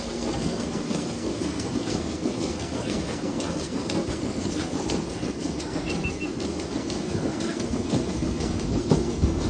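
Milking parlour machinery running: a steady low rumble and hiss with light clatter. Three faint short beeps about six seconds in.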